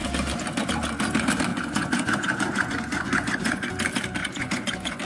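Hand-pushed rotary maize planter rolling over the soil, its spiked wheel and seed-metering mechanism rattling in a fast, even clicking.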